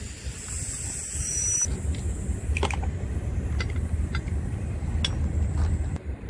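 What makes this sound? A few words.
tyre air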